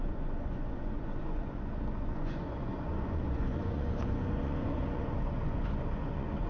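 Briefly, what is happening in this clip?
Rear-mounted engine of a Mercedes-Benz Citaro city bus idling at a stop, heard from just behind the engine bay.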